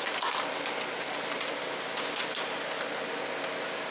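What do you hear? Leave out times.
Rustling and crackling of adhesive tape and fabric being handled, folded over an edge and pressed down by hand.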